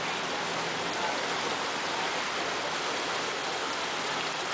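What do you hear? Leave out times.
Floodwater rushing and splashing steadily along the side of a bus as it ploughs through a flooded street, with a faint low engine hum underneath.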